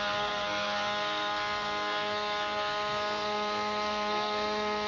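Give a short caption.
Small combustion engine of a radio-controlled aerobatic model plane, heard from on board, running steadily at high revs as a whine with many overtones.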